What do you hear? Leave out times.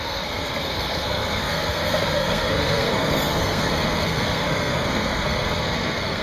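Mixed freight train rolling past behind an electric locomotive.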